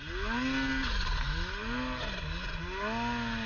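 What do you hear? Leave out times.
Snowmobile engine revving up and easing off again and again as the sled is ridden through deep powder.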